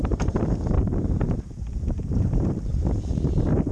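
Heavy wind buffeting the camera microphone: a loud, rough low rumble that starts suddenly, with scattered small knocks and crackles through it.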